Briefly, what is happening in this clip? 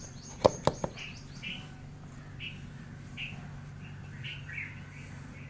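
Small birds chirping over and over.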